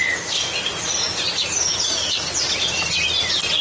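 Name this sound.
songbird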